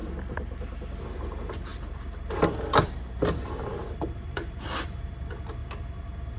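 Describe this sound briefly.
Scattered metal clicks and clunks as the Turncrafter Commander mini wood lathe's tool rest and tailstock are moved and locked with their levers, over a steady low hum.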